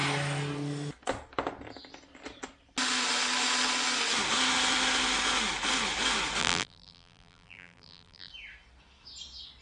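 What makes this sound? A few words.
machine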